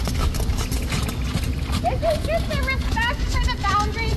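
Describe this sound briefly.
Horse trotting on sand footing: the hoofbeats come as a run of soft, even knocks.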